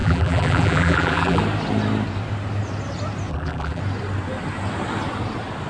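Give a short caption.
Street traffic.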